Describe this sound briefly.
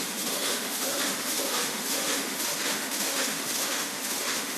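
OBPC550 automatic paper punching machine running, its belt feeder drawing sheets through the punch head with a rapid, even clatter of repeated mechanical strokes over a steady machine hum.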